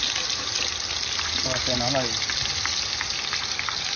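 Broth boiling in a large aluminium pot on a gas burner: a steady bubbling hiss with scattered small pops.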